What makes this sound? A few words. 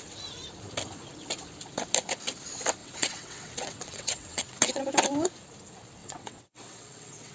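cutlery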